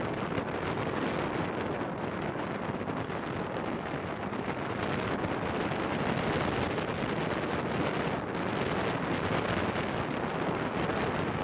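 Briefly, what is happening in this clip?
Loud, steady wind rush buffeting the microphone of a camera travelling along a road on a moving vehicle, covering any engine sound.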